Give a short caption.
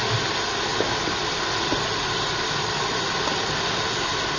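Water running from a kitchen tap into a steel sink, a steady even hiss, while a plastic container is rinsed under it.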